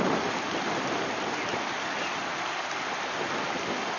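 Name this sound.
flowing water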